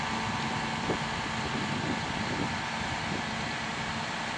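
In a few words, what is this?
truck hydraulics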